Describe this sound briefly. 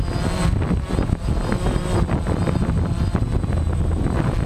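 Remote-control helicopter's motor and rotor running steadily, heard from the camera strapped to the helicopter itself.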